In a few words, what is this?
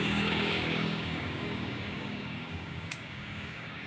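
traffic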